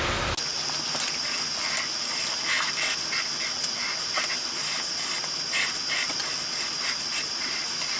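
Fine-tipped pen scratching on paper in many short strokes as lines are drawn, faint, over a steady high-pitched whine.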